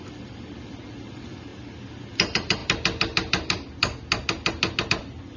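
Metal spoon tapped rapidly against the rim of a frying pan, a quick run of sharp clanks about six a second with a short break in the middle, knocking pesto off the spoon.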